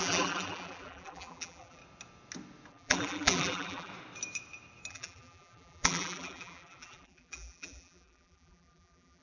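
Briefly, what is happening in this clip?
Hammer blows driving the bearing races, outer bearing and oil seal out of a Jaguar XJ6 IRS output shaft's brake caliper bracket, which is held in a vise. The metal strikes ring and come in quick runs with pauses between them.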